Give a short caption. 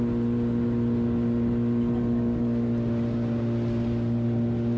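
Small motorboat's outboard motor running at a steady cruising speed.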